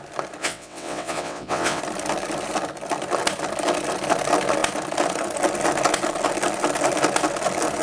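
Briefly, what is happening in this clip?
Addi Express circular knitting machine being hand-cranked, its needles rattling and clicking rapidly as the carriage goes round.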